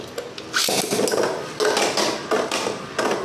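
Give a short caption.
Two metal Beyblade spinning tops whirring in a plastic stadium.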